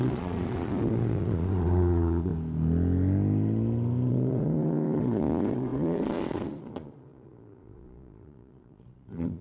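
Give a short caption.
A BMW E9x M3's V8 revs up as it pulls away.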